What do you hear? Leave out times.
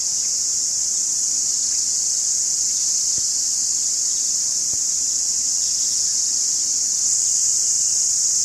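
Steady, high-pitched chorus of night insects, crickets.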